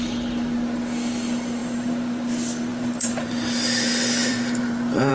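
A man breathing audibly through his nose over a steady low electrical hum, with a single small click about three seconds in. Near the end he makes a short voiced sound that falls in pitch, like a sigh or hum of approval.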